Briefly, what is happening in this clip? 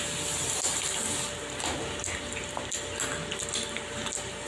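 Close-up eating sounds of someone snacking on grapes and peanuts near the phone's microphone: small wet clicks and chewing.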